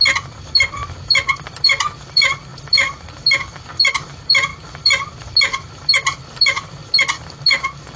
Windermere, Cumbria, UK - Diana's squeaky wheel
This is the sound of Diana spinning Herdwick fleece on her squeaky old wheel, in front of the fire.